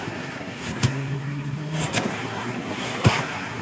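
Steady wind rushing over the microphone during push-ups. About a second in, a low, level hum of effort from the man is held for about a second, and a short sharp click comes a little past three seconds.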